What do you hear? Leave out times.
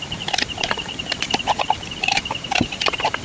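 Metal spoon scraping the soft flesh out of a young green coconut shell.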